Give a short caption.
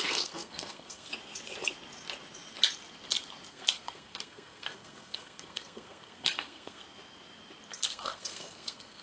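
Close-miked mukbang eating: a man chewing chicken leg meat and spicy noodles eaten by hand, with irregular wet smacks and clicks of the mouth and fingers. A faint steady high whine runs underneath.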